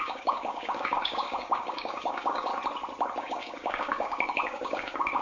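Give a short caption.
Water bubbling in a dense, even stream of many small bubbles gurgling and popping.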